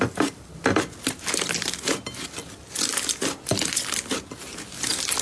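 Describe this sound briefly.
Hands stretching and tearing thick, dough-like slime apart.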